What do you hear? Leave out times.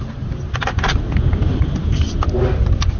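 Hard plastic parts of a toy AK-47 clicking, tapping and rattling as they are handled and snapped together, with a low rumble underneath.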